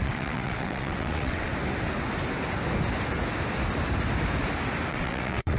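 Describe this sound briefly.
Fast-flowing floodwater rushing through a street, a steady loud rushing noise.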